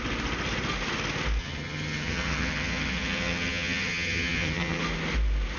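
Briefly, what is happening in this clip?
Small gasoline engine of a wood chipper-shredder running.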